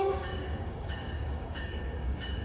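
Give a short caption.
A crossing bell dings steadily as a Tri-Rail commuter train approaches. The train's horn sounds several short blasts.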